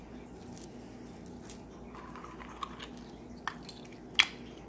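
Wet hands handling metal charm bracelets and rings over a bowl of soapy water, with soft squishing and a few sharp clicks of the metal jewelry, the loudest about four and a half seconds in.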